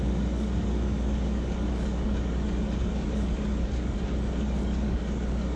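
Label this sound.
truck engine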